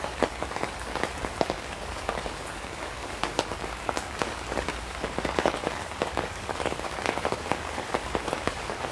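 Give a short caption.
Steady rain falling on a tarp, with many single drops striking as sharp taps throughout.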